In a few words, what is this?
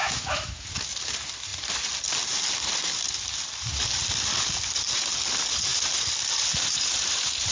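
cornstalks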